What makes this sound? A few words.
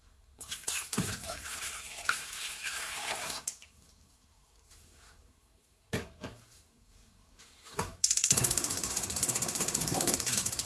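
cooking pot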